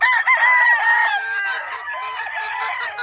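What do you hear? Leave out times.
Several gamecocks crowing one after another and over one another, with clucking between the crows.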